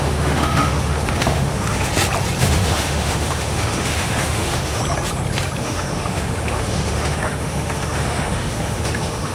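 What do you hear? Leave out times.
Water running in a small, shallow field canal, with a low steady hum underneath.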